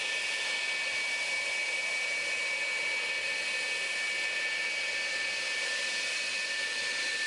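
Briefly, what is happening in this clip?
F-4 Phantom II's twin J79 turbojets at low taxi power as the jet taxis: a steady, loud high-pitched whine with two held tones over a rushing hiss.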